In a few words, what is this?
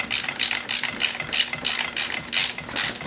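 ratchet wrench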